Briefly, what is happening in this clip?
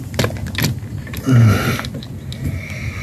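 Handling noise from a phone camera being positioned.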